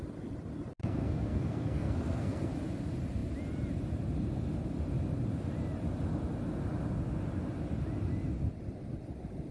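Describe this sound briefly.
Ocean surf breaking and washing onto a beach: a continuous low, rushing noise that swells and eases with the sets.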